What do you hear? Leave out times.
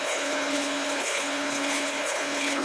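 Sandblasting gun in a blast cabinet hissing steadily as the abrasive strips rust and old finish from wood and steel. The hiss changes abruptly a few times.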